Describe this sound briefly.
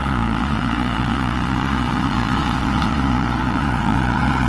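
JCB 3DX backhoe loader's diesel engine running steadily while the machine pushes soil with its front bucket, growing a little louder as it comes closer.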